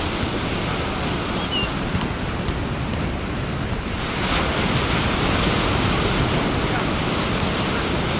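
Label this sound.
ocean surf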